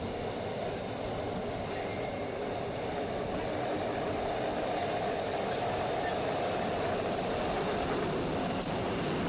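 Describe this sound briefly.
Korail Class 3000 electric multiple unit heard from inside the car.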